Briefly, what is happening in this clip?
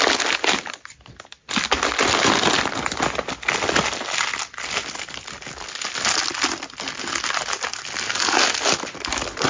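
A plastic poly mailer bag crinkling and rustling as it is cut open with scissors, in short irregular bursts with brief pauses.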